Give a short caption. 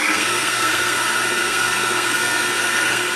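Kenwood Cooking Chef stand mixer running at speed 3, its K-beater mixing flour into cake batter.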